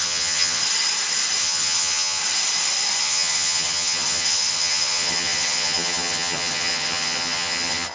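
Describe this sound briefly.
Jet fighter engines (F/A-18 Super Hornets) running at close range: a loud steady rush with a high whine on top.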